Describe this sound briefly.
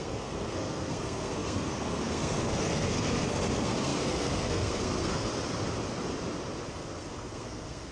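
Ocean surf breaking and washing over a rocky shoreline.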